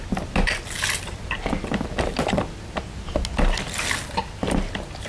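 Hard plastic clicks and knocks as the pump knobs on a BABY Born Interactive Bathtub are pressed, with a few short hisses of water spraying from its toy shower head.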